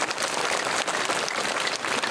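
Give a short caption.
Audience applauding, many people clapping together in a dense, steady patter.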